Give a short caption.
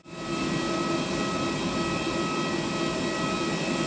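Airbus A320-216's CFM56 turbofan jet engines running steadily.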